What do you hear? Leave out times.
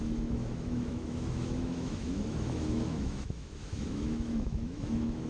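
Jet ski engine running under way, its pitch rising and falling again and again, with wind rushing on the microphone.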